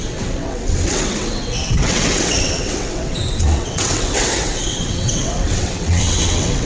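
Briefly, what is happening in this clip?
A squash rally: the ball is struck by rackets and hits the court walls again and again as sharp thuds at an uneven pace, among short high squeaks of court shoes on the wooden floor. The rally ends in a point won.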